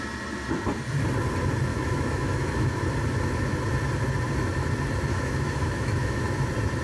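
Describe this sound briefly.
Gas furnace running with a steady mechanical hum while its hot surface igniter glows.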